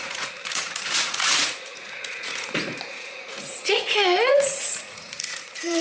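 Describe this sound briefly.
Paper wrapping crinkling and rustling as a toddler unwraps a present.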